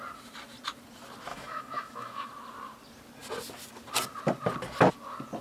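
PVC pipe with freshly glued elbow fittings being handled and laid down on a wooden work table, giving a few soft knocks and clatters, mostly in the second half.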